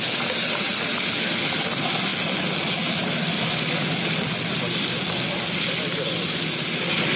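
Fire burning in airliner wreckage, a steady hissing crackle of open flames, growing louder near the end.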